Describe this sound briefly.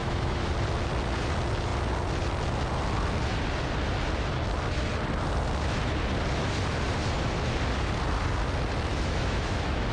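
Wind rumbling over a helmet-mounted microphone at road speed, with a KTM Duke 200's single-cylinder engine running steadily underneath while cruising. The level stays even throughout.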